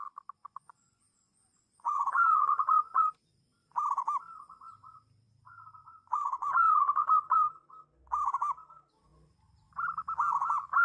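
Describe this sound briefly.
Local zebra dove (perkutut lokal) cooing.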